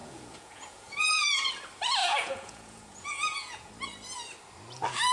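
Spotted hyenas squabbling at a carcass: several short, high, wavering whining and giggling calls, then a longer held call near the end, with a faint low growl underneath.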